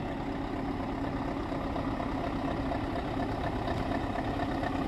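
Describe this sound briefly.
Scania R580 truck's 16-litre V8 diesel engine idling steadily.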